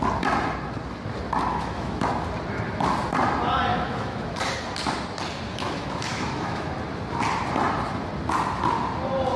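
A small rubber ball being struck by hand and rebounding off a concrete wall during a one-wall handball rally: sharp smacks and thuds coming every half second to a second throughout.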